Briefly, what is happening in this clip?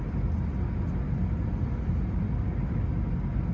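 Steady cabin noise inside an Airbus A320 on approach to landing: an even, deep rumble of engines and rushing air, with faint steady tones running through it.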